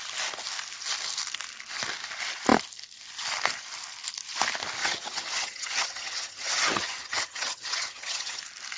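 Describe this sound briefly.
Close-up crinkling and crushing of a white sheet squeezed in the hand around a twisted metal spinner rod: a dense, continuous crackle.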